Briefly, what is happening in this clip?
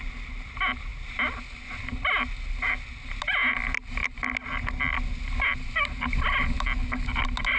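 Windsurf board planing over choppy water, with water rushing and splashing against the hull and wind buffeting the action camera's microphone. Irregular slaps of spray and chop hit the board throughout.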